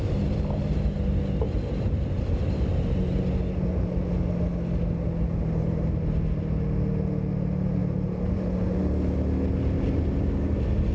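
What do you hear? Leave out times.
Motorcycle engine running while riding at road speed, under a heavy, steady rumble of wind and road noise.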